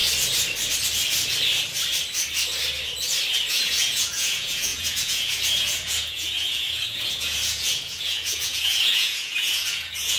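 Budgerigars chattering without pause, with many small clicks of beaks pecking at sidr (nabq) fruits in a metal tray; a low rumble comes and goes underneath.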